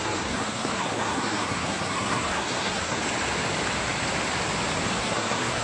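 Spring water running out of a rock opening and splashing over stones into a channel: a steady, even rushing.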